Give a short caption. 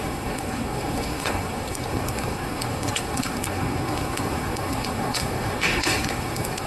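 Wood campfire crackling and popping, with irregular sharp snaps over a steady low hiss.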